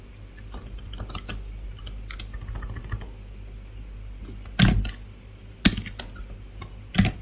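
A few separate keystrokes on a computer keyboard, the loudest about four and a half, five and a half and seven seconds in, over a faint steady low hum.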